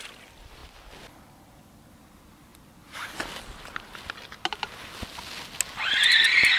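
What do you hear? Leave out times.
Scattered short clicks and rustles.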